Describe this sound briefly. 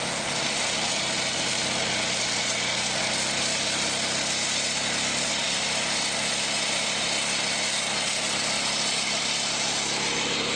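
Gas-engine walk-behind wet saw cutting asphalt: a steady engine note under a loud, high hissing blade.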